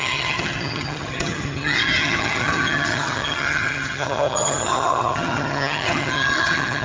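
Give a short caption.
Basketball being dribbled and bouncing on a hardwood gym floor, with sneakers squeaking in short high chirps and indistinct voices of players and spectators. The sounds echo in a large gymnasium.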